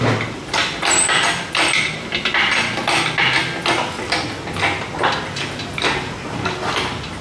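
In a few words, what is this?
metal tools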